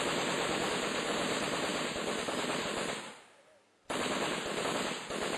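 Sustained automatic fire from belt-fed 7.62 mm NATO machine guns: a long burst of about three seconds stops, and after a pause of about a second a second long burst follows, then a short one at the end.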